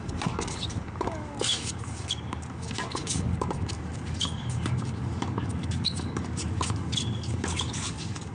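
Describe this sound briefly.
Tennis play: a ball being struck and bouncing.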